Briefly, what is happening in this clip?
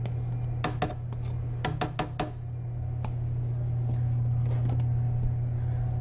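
A spatula scraping and tapping a plastic measuring pitcher as thick mayonnaise is emptied into a blender jar.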